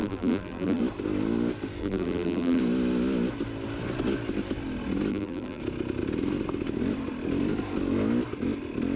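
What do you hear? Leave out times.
KTM dirt bike engine on throttle on a rocky trail.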